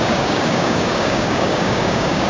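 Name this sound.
floodwater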